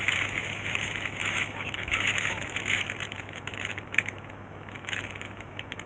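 Irregular crinkling and rustling of something being handled, in uneven bursts with small clicks, thinning out in the second half, over a faint steady hum.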